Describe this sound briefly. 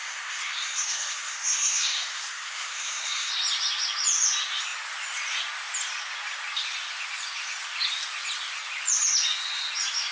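Birds chirping and singing.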